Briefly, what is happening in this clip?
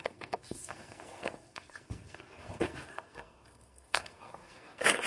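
Small clicks, knocks and scrapes of hand-tool work: a wrench turning a brass hose barb into a plastic blower housing and a clear plastic tube being fitted.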